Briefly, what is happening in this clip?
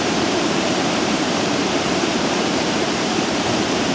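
Water spilling steadily over the saw-toothed V-notch weirs of water-treatment settling basins, an even rushing.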